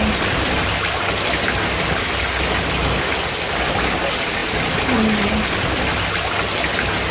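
Decorative garden water fountains running: water falls over cascade tiers into basins with a steady splashing trickle.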